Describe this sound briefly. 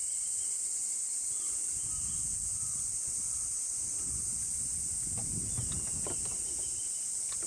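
A steady, high-pitched chorus of summer insects from the wooded shore, with faint bird chirps here and there.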